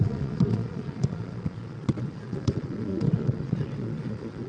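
Footballs being kicked on a grass pitch: about half a dozen sharp thuds of boot on ball, the loudest about half a second in.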